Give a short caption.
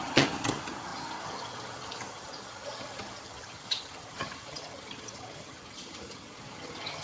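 Slices of bread topped with minced pork frying in very hot oil in a steel wok, sizzling steadily with scattered crackles and pops.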